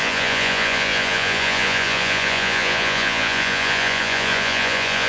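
Band sawmill running, its blade ripping lengthwise through a teak log: a steady, even noise with no breaks or changes.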